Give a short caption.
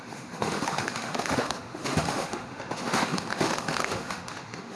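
Plastic bags crinkling and rustling as they are handled and shifted on a table: a black plastic bag and clear bags of crackers and chips.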